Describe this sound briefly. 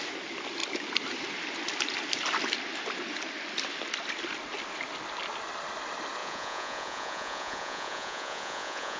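Clear mountain creek running steadily over cobbles.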